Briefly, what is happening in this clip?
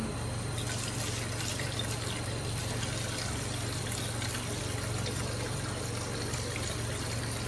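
Engine coolant being poured from a plastic jug through a homemade funnel into the car's coolant reservoir, a steady continuous pour, over a constant low hum.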